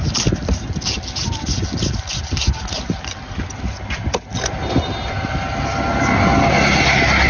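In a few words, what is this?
fish scaling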